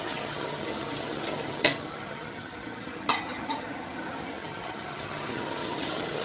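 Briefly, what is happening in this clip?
Sliced onions and dried shrimp sizzling in hot oil in a wok while a spatula stirs them, with three sharp knocks of the spatula against the pan.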